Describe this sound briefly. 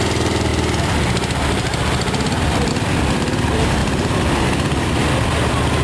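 Engines of vintage military vehicles running as they drive slowly past one after another, a steady engine hum whose pitch changes as each new vehicle comes by.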